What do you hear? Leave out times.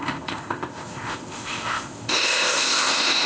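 Countertop blender mixing a liquid marinade. A few light clicks as the lid goes on.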